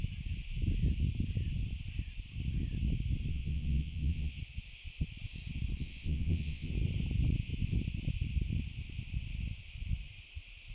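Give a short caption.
A dense chorus of cicadas: a steady, high-pitched buzz.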